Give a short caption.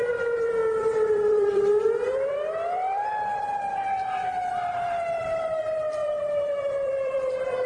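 Outdoor warning siren wailing: a single tone rises quickly.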